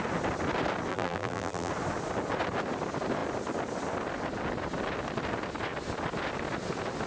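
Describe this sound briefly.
Strong wind blowing across the microphone over the rush of a rough, breaking sea and the ship's foaming wake, one steady, unbroken wash of noise with no let-up.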